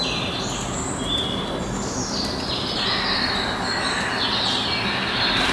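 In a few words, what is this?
birds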